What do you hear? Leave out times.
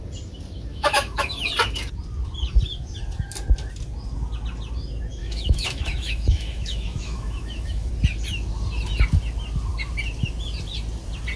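A flock of young chickens in a cage peeping and clucking without pause.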